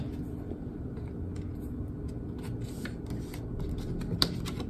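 Tarot cards being handled and laid down on a table: faint scattered light ticks and rubs of card stock, with one sharper snap about four and a half seconds in.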